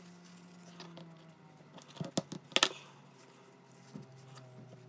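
A short cluster of light clicks and knocks from small parts and tools being handled and set down on a tabletop, loudest about two and a half seconds in. Otherwise faint room tone with a low steady hum.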